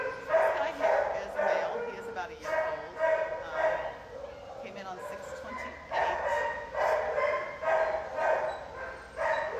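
Dogs barking over and over in a shelter kennel, short sharp barks in quick runs with a few brief pauses.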